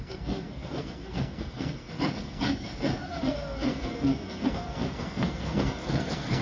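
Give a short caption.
Steam locomotive working, with a steady run of exhaust beats over steam hissing.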